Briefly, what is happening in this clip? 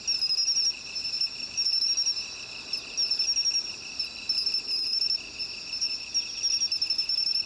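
Insects singing in grass and shrubs: several overlapping high trills, each finely pulsing, in a steady chorus.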